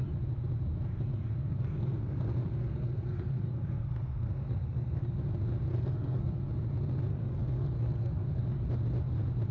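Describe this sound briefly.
Steady low rumble at an even loudness, with no distinct calls or knocks standing out.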